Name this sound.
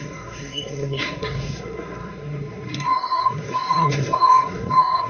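reverse alarm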